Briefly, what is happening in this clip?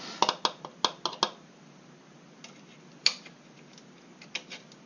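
Coolant poured through a plastic funnel into a car radiator's filler neck, trickling and dripping in short spells. Scattered clicks and knocks of the funnel being handled come throughout.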